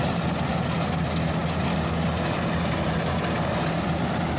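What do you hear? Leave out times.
Kubota DC-93 rice combine harvester running steadily close by, its engine and threshing machinery working as it cuts and threshes rice.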